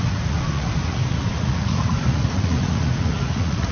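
Steady outdoor background noise: a low, unsteady rumble with hiss above it and no distinct event.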